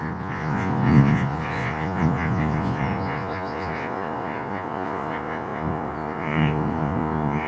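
Mallards quacking: a quick run of short quacks for a few seconds, then two single calls near the end, over steady background noise.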